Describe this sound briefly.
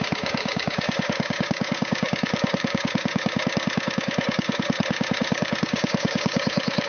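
1947 Clinton air-cooled single-cylinder gas engine running steadily, a rapid, even string of firing beats.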